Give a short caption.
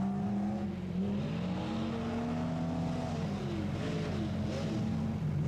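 Tuff truck engines revving hard and easing off again and again as the trucks work through a dirt obstacle course. The pitch climbs and drops with each burst of throttle, and at times two engines are heard at once.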